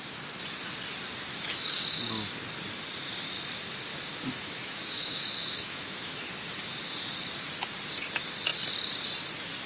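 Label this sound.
insects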